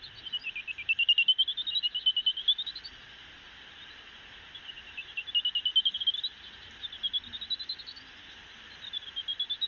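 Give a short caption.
Greater horseshoe bats' echolocation calls made audible by a bat detector.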